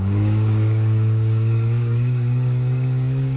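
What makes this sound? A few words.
car exhaust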